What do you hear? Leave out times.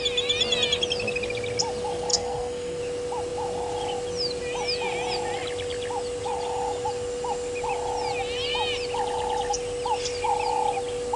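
Wild animal calls at a waterhole.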